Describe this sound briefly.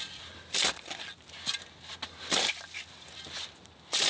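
Steel shovel scraping and chopping into red clay soil.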